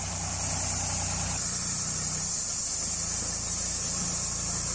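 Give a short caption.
Massey Ferguson tractor's diesel engine running steadily at low revs.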